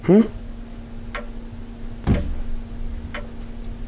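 Clock ticking steadily once a second over a faint steady hum. A brief vocal sound comes just after the start, and a dull low thump a little after two seconds.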